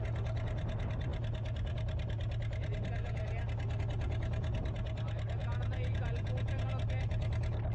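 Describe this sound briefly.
Boat engine running steadily with a low hum and a fast, even beat, with people's voices talking over it.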